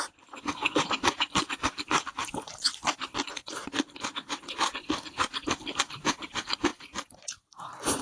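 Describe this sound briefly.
Close-miked eating: a person chewing and slurping spicy noodles off a wooden spoon, a dense, irregular run of wet smacks and clicks with a few short pauses.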